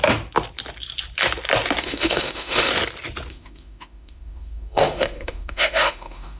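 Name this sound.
plastic wrap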